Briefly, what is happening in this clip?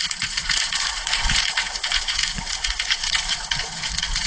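Underwater crackle heard through a camera's waterproof housing: a dense, irregular patter of tiny clicks from the rocky seabed, like that made by snapping shrimp, over a faint low rumble of water movement.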